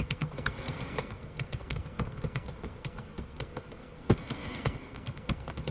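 Typing on a computer keyboard: a faint, irregular run of key clicks, several a second.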